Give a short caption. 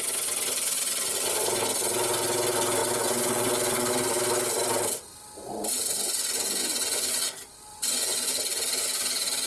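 Bowl gouge cutting the face of a spinning spalted maple and mahogany bowl blank on a wood lathe: a steady hissing shear of wood, broken by short pauses each time the tool comes off the cut.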